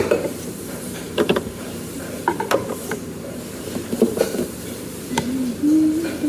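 Handling noise from a phone held close to the microphone: scattered clicks, taps and knocks, with a short low hum near the end.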